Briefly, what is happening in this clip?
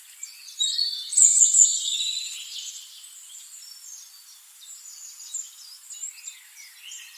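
Wild songbirds singing.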